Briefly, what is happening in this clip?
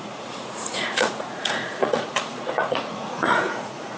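A spatula knocking and scraping against a plastic blender pitcher as thick hummus is scraped out into a glass bowl.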